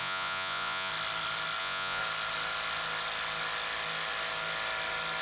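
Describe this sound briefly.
Hilti SID 2-A 12-volt brushed impact driver hammering without a break as it drives a long wood screw into a pressure-treated 6x6, labouring under heavy load. It makes a loud, steady rattle with a high ringing tone that holds the same throughout.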